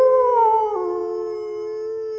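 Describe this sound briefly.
A man imitating a wolf howl with his voice.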